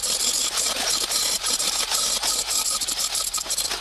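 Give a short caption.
Millermatic MIG welder crackling as it lays a bead on the steel roll-cage tubing. It runs in two stretches.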